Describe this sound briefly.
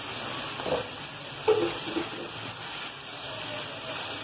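Mutton liver sizzling as it fries in oil on a tawa, a steady hiss, while a wooden spoon stirs through it.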